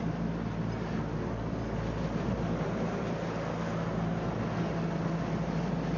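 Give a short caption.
Riding lawnmower engine running steadily under load while towing, mixed with the constant rumble of the wooden trailer rolling over a gravel lane.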